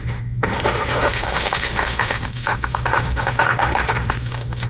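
A plastic zip-top bag crinkling as hands rummage through the loose costume jewelry inside it, with scattered small clicks. It starts about half a second in.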